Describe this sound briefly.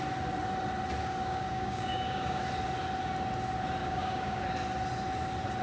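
Underground railway platform ambience: a steady low rumble with one constant high-pitched hum held throughout, unchanged in level.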